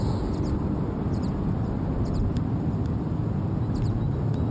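Steady low rumble with no clear pitch, with faint short bird chirps several times, high above it.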